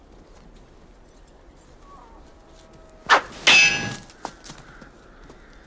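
Sword blades clashing twice in quick succession, the second strike louder and ringing with a metallic tone that dies away over about half a second, followed by a couple of lighter clicks.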